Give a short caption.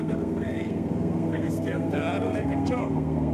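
Chevrolet Corvette C7's 6.2-litre V8 idling steadily just after being started.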